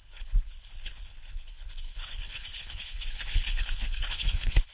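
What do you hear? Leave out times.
Commencal Meta HT hardtail mountain bike running fast down a rough, wet dirt trail: a steady rumble of wind buffeting the camera microphone and tyres on the ground, with sharp knocks and rattles from the frame and chain over bumps now and then.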